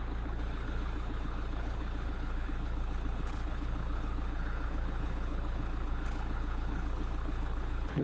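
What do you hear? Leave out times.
Steady, engine-like mechanical hum with a fast, even flutter.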